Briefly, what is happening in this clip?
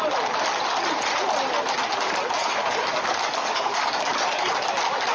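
A dense, continuous clatter of many horses' hooves on an asphalt road as a tight pack of Camargue horses moves at a fast pace. Mixed in are a crowd's voices and the feet of people running alongside.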